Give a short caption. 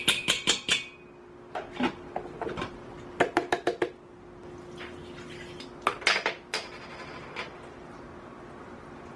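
Kitchen cooking sounds around stainless steel pots: clusters of sharp metal clinks and clatters of utensils against the pots, and broth being ladled and poured.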